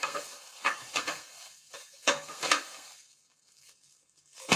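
Clear plastic wrapping crinkling and rustling in several short bursts as stainless steel pots are unwrapped, then a brief quiet spell and a loud clatter near the end.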